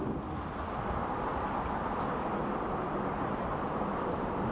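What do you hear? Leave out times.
Steady low rumbling outdoor noise at an even level, with a few faint ticks above it.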